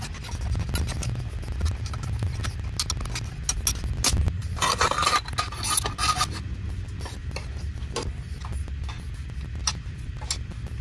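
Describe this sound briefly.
Metal hand tools and engine parts clicking and tapping as a generator is fitted onto a vintage motorcycle engine's timing case and fastened.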